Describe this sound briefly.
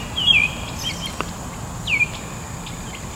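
A bird calling.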